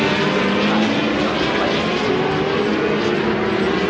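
Superbike engines running at speed around the circuit: a steady blend of several engine notes that shift slowly in pitch.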